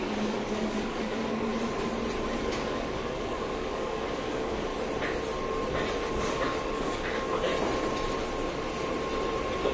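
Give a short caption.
Inside a RapidKL Monorail four-car train under way.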